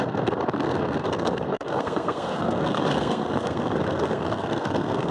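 Strong wind buffeting the microphone over the steady rumble and rattle of a moving passenger train, heard from an open coach door at speed.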